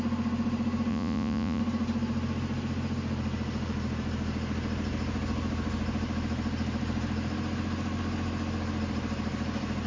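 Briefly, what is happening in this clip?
MSRTC bus's diesel engine idling steadily, heard from the driver's cab while the bus stands still.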